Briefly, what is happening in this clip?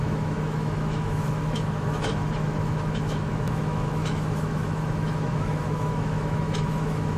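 A vehicle engine running steadily with a low, even drone, and a few sharp knocks over it.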